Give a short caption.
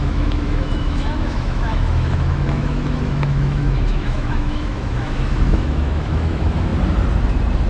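City street traffic: car engines running and passing at an intersection, a steady low rumble, with passers-by talking.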